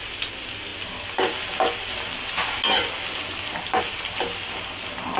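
Chopped onions and green chillies frying in hot oil in a non-stick kadai, a faint steady sizzle, with a ladle scraping and knocking against the pan about six times as they are stirred; the loudest knock comes about two and a half seconds in.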